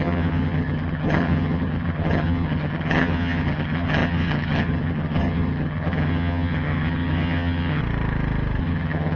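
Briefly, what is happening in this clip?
Dirt bike engine being ridden on a bumpy trail, its revs rising and falling again and again as the throttle opens and closes.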